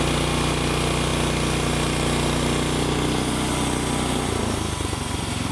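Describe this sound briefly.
Timbery M120 band sawmill's motor running steadily.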